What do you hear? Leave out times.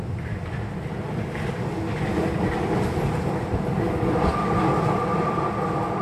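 Paris Métro train running through a tunnel, heard from on board: a steady, continuous running noise of wheels on rails.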